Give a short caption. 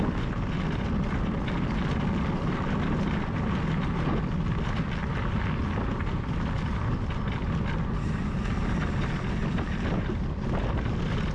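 Steady rushing rumble of wind on the camera microphone and tyres rolling over a gravel track, with a few short knocks from bumps.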